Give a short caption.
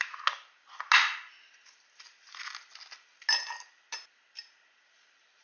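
Plastic food packaging crinkling and rustling as groceries are handled on a kitchen counter.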